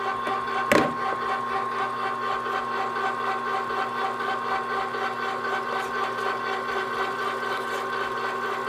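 Electric meat grinder running steadily with an even motor hum, pushing seasoned elk sausage meat through a coarse plate on its second grind. A single sharp knock sounds about half a second in.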